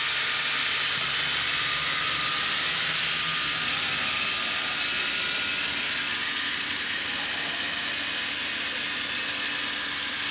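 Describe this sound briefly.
CNC router with saw-blade and boring head running.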